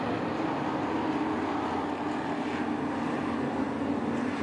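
Race truck engines running on a short oval track: a steady, unbroken engine drone.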